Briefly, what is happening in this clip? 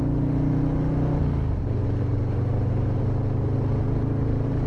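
Harley-Davidson Low Rider ST's Milwaukee-Eight 117 V-twin idling.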